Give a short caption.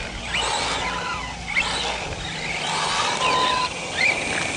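Arrma Granite RC monster truck's brushless motor (Hobbywing Max10 combo) whining as it drives on asphalt, its pitch rising and falling repeatedly with the throttle.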